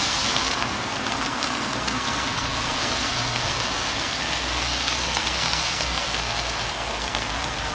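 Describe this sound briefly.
Steady rain falling on a city street.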